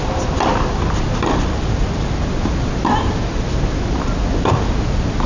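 Tennis ball struck by rackets in a rally on a clay court: four sharp pops, the first the loudest, then three more spaced about one and a half seconds apart.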